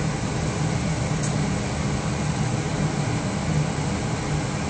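Circulation fan of a Traulsen freezer converted to a fermentation chamber, running steadily and blowing air warmed by the defrost heating element out through the vent: a steady low hum with a rush of air.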